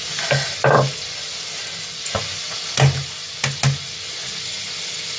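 Rolling pin knocking against a rolling board as dough is rolled out: a few separate sharp knocks, the clearest about half a second in and three close together around two and a half to three and a half seconds in.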